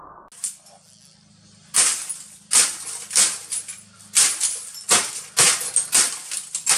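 A series of about ten sharp knocks, irregularly spaced half a second to a second apart, over a steady low hum.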